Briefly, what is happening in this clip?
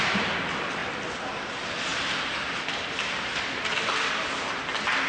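Ice hockey skates scraping across rink ice in repeated hissing swells, with a few light taps in between.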